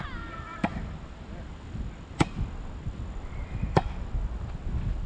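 A volleyball being struck by hands in play, three sharp slaps about a second and a half apart.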